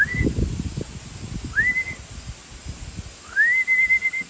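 A person whistling to call a returning racing pigeon into the loft: three rising whistles, the third longer with a wavering held end, over soft knocks and rustling.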